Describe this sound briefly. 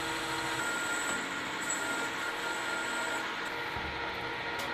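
Metal lathe running and cutting metal: a large drill bit boring into the spinning workpiece.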